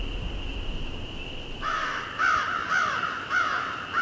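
A bird giving a run of short repeated calls, roughly two a second, starting about two seconds in, over a faint steady high-pitched whine.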